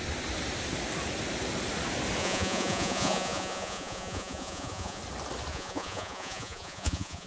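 Small waves washing up onto a sandy beach, the surf swelling about two and a half seconds in and then easing off. Wind rumbles on the microphone, and a couple of sharp knocks come near the end.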